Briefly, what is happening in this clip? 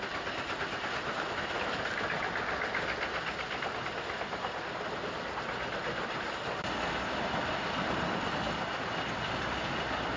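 Jenz HEM 593 Cobra truck-mounted wood chipper running under load as its crane grab feeds logs and branches into the infeed: a loud, steady mix of engine and chipping noise.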